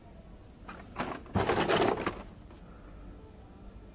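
A burst of rustling and scraping about a second and a half long, starting about a second in: cardboard-and-plastic blister packs of toy diecast cars being handled and swapped on a shop peg.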